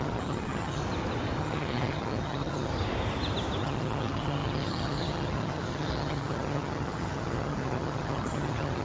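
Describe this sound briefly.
Small songbirds giving short, high chips and thin calls scattered throughout, over a steady outdoor background noise.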